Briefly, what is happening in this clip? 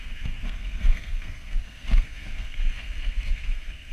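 Mountain bike riding over a dirt and gravel trail: steady tyre noise with scattered knocks and rattles from bumps, and wind rumbling on the camera microphone.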